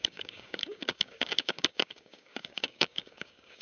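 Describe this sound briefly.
Mountain bike rattling over a rough dirt trail.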